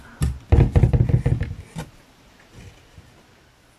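Hands working a needle and thread through cross-stitch fabric stretched in an embroidery hoop: a light tap, a second or so of close rubbing and rustling of thread on cloth, then another tap.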